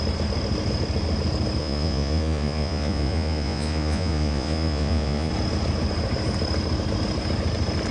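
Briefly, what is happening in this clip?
4x4 off-road vehicle's engine idling steadily, a low even rumble, with a thin steady high whine above it and a few faint clicks.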